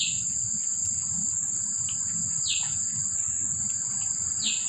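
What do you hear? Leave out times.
A steady, high-pitched insect drone, most likely crickets or cicadas.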